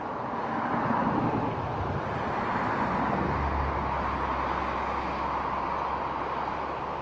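A road vehicle passing on the highway: tyre and engine noise swelling about a second in and slowly fading, with a low engine hum in the second half.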